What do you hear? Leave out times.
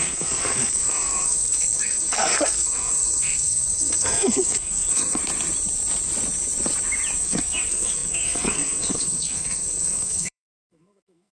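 Steady high-pitched chorus of crickets and other insects. Scattered short knocks and splashes come from hands working in wet mud and shallow water.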